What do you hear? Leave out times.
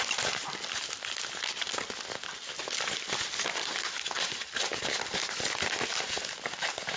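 Yellow padded mailing envelope being torn open and handled by hand: a dense run of crinkling, crumpling and tearing of the paper.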